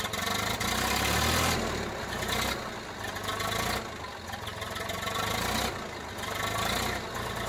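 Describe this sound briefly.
Zetor tractor's diesel engine cold-starting: a fast, even chatter grows louder.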